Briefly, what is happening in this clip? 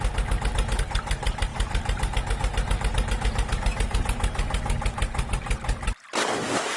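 Tractor engine idling with a rapid, even chugging beat.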